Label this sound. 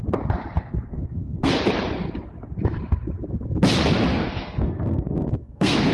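fireworks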